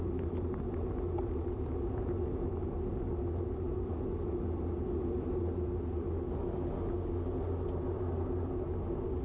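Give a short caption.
Steady, loud low rumble of wind and road noise picked up by a bicycle-mounted action camera at riding speed, unchanging throughout.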